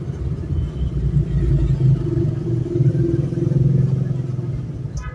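Low, steady vehicle rumble that swells in the middle and fades near the end, with a short sharp click about four and a half seconds in.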